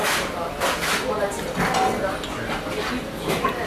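Low room sound with faint voices in the background and a few light clinks of dishes and tableware.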